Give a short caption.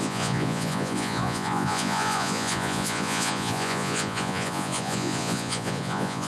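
Football players' running footsteps on a grass field, a patter of many quick light impacts, with shouting voices around them.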